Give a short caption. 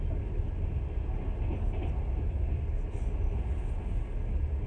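Steady low rumble of a moving passenger train's wheels on the rails, heard from inside the carriage.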